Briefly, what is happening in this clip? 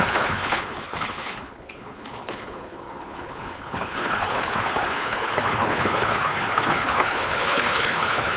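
An OO gauge model HST running along the track, with a steady whirr from its electric motor and wheels.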